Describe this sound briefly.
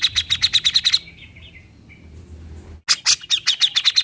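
Grey-cheeked bulbul (cucak jenggot) singing: four loud bursts of rapid, sharp repeated notes, each ending in a shorter buzzy trill, with pauses between phrases.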